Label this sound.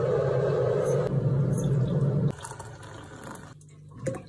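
pouring liquid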